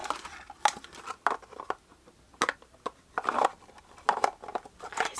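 Hollow plastic makeup organizer clacking and knocking as its parts are handled and fitted together, in a string of short, irregular clacks.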